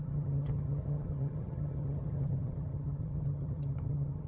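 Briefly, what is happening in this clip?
Steady road and engine rumble inside a car driving on a highway.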